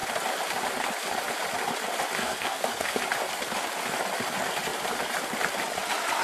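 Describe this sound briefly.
Thin stream of a waterfall splashing steadily into the rock pool below, a light, even rush of water. The falls are running with very little water.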